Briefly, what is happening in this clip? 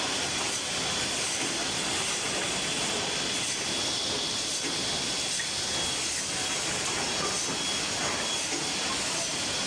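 Woodmaster WM-500X automatic high-speed cross-cut saw running as it cuts wooden strips: a steady hiss with a high whine.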